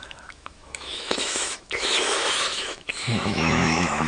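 Close-miked chewing of a mouthful of soft spätzle in gravy: wet, crackly mouth noises for about two seconds, starting about a second in.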